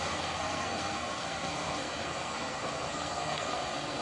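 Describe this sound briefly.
Diesel engines of a flatbed truck and the road roller towing it uphill, running steadily under load.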